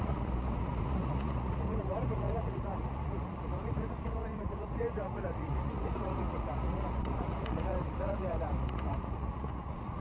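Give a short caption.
Wind rushing over the camera microphone in tandem paraglider flight: a loud, steady rumble that swells and eases, with muffled voices faintly underneath.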